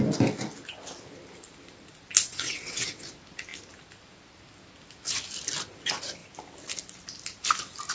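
Green glitter slime squeezed and stretched by hand: faint, scattered squishing sounds, the loudest about two seconds in.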